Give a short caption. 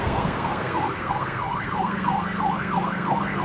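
A vehicle siren in fast yelp mode.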